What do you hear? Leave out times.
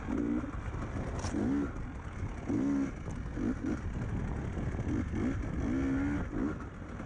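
Enduro motorcycle engine being ridden hard, its pitch rising and falling with repeated bursts of throttle over a constant low rumble, with a few sharp knocks.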